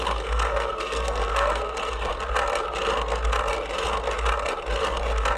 Sound effects > Other mechanisms, engines, machines
MACHAntq-Blue Snowball Microphone, CU Coffee Grinder, Grinding, X3 Nicholas Judy TDC
An antique coffee grinder grinding. Three takes.
Blue-Snowball, antique, Blue-brand, foley, grind, coffee-grinder